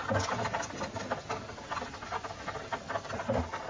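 Light, scattered taps and rubbing as fingers press a rubber gasket into the groove of an aluminium valve cover, with two slightly louder knocks, one just after the start and one near the end.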